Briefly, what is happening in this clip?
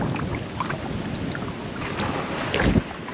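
Kayak being paddled: water swishing and splashing off the paddle blades with each stroke, with a few sharp knocks along the way.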